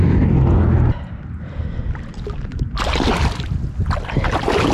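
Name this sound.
fish splash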